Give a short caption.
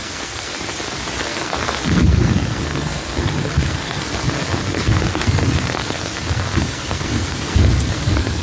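Steady rain falling on foliage and ground, an even hiss.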